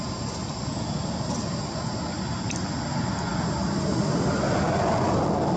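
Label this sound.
vehicle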